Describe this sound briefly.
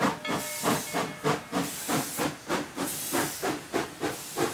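Steam locomotive working past close by.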